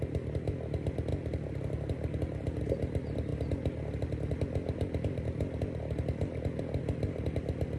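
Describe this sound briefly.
Forest Master electric log splitter's motor and hydraulic pump running steadily with a fast even pulse.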